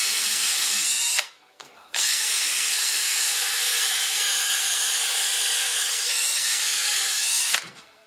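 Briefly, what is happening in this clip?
Cordless drill boring into a clay brick: two short bursts of the motor.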